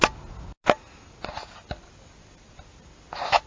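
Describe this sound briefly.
Workshop handling sounds.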